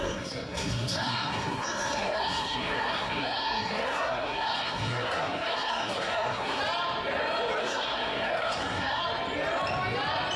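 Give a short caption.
A basketball dribbled on a hardwood gym floor during play, under steady crowd chatter and shouting voices, all echoing in a large gymnasium.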